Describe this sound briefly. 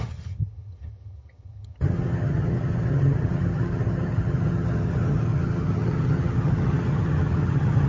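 Rustling and rummaging through cloth and loose items.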